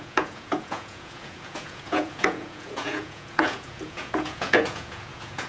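Wooden spatula stirring thick pineapple curry with ground coconut paste in a non-stick frying pan: irregular knocks and scrapes of wood against the pan, about two a second.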